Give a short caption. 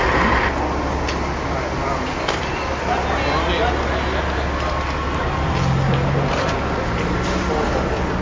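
Outdoor street ambience: a steady low rumble of traffic and vehicles, indistinct voices, and a few sharp clicks and knocks.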